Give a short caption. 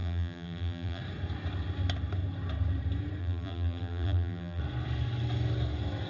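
Side-by-side UTV's engine running steadily under way, heard from the driver's seat, its pitch wavering slightly with the throttle.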